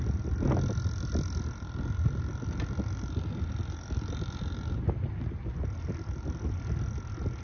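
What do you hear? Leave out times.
Heavy wind buffeting on the microphone from riding a bicycle, with a faint thin whine that comes and goes: a 50 cc mini trail bike's engine heard from a distance.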